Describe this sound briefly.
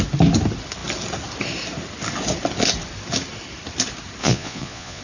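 Very sticky homemade slime being kneaded and stretched by hand, making irregular sticky clicks and small pops as it pulls away from the fingers and the table. Body wash mixed into the slime is what makes it so sticky.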